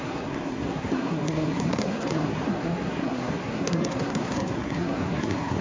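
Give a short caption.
Steady rushing noise with scattered light crackles and clicks.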